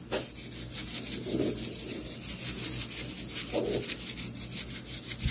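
Seasoning shaken from a shaker onto a raw steak: a fast, even run of dry, scratchy rattles that stops near the end.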